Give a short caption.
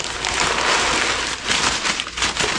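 Brown kraft packing paper and plastic bubble wrap crinkling and rustling as they are pulled from a box and unwrapped from a cast metal part.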